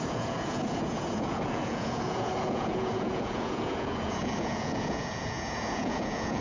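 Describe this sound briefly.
700 series Shinkansen train pulling out past the platform.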